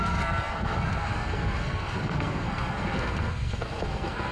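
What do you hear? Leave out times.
Electric mountain bike's motor whining under pedalling, over a steady low rumble of wind on the microphone, with a few small clicks and knocks from the ride.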